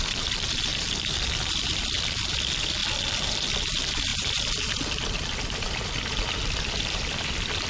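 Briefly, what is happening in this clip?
Fish frying over a wood fire: a steady sizzling hiss with a fine crackle throughout.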